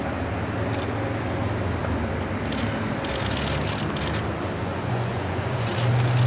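Street traffic: a low, steady engine hum of a road vehicle that grows louder about five and a half seconds in.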